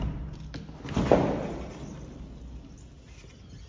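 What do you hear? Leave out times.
Glass terrace door being opened.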